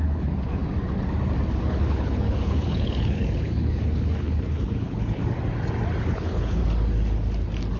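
Road traffic: engines of passing vans and trucks running, a steady low rumble.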